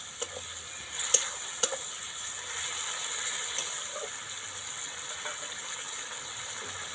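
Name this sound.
stirring and sizzling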